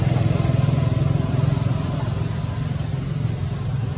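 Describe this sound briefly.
A motor vehicle's engine running nearby as a low, steady rumble that grows gradually quieter.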